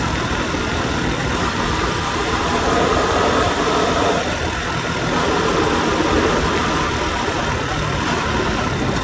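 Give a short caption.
Motorcycle engine running under way, with steady wind and road noise.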